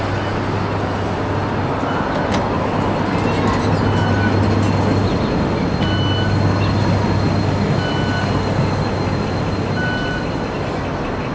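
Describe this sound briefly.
City street traffic.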